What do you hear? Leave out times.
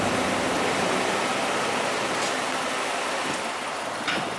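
Steady engine drone from a low-flying four-engine turboprop (a JMSDF P-3C Orion) passing over, mixed with road-traffic noise.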